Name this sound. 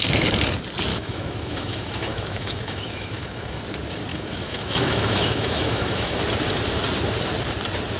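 plastic wrap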